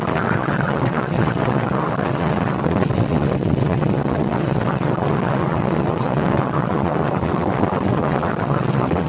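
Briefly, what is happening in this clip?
A motor vehicle's engine running steadily, with wind rushing on the microphone.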